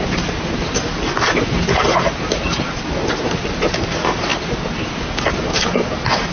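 Close-up eating sounds: wet mouth clicks and smacks from chewing soft chocolate cream cake, with a spoon scraping and scooping in the cake box. The short clicks come irregularly, thickest about two seconds in and again around five to six seconds in.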